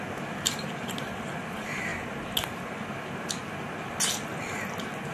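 Close-miked eating sounds: a person chewing a mouthful of rice and mutton, with several sharp wet mouth smacks over a steady background hiss.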